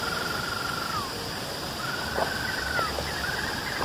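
A bird calling faintly: three long whistled notes, each held level and then sliding down at the end, about a second apart.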